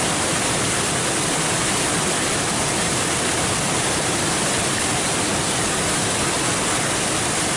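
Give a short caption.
Flood-swollen creek water pouring over a limestone ledge and through rapids: a loud, steady rush of white water.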